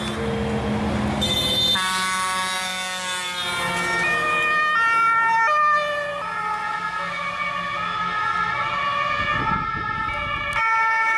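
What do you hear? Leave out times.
Several German two-tone emergency sirens (Martinshorn) sounding together, their alternating high and low notes overlapping out of step, over road traffic noise. The mix changes abruptly a few times.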